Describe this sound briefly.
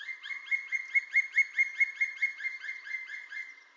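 Black woodpecker calling.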